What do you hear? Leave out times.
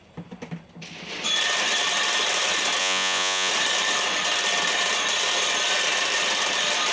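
Candlenut-cracking machine running loudly and steadily, with a fast dense rattle as nuts are cracked inside.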